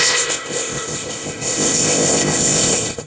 Sound effects > Objects / House appliances
METLImpt-Samsung Galaxy Smartphone, CU Pot, Drop, Spin Nicholas Judy TDC
Metal pot drops and spins.
drop, metal, Phone-recording, pot, spin